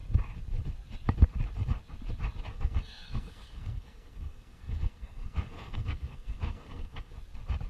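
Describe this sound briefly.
Wind buffeting a GoPro Hero 4 Black action camera's microphone while walking: an uneven low rumble running throughout, with many small irregular knocks.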